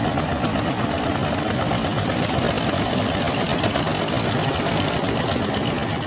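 Fishing boat engine running steadily with a rapid, even chugging.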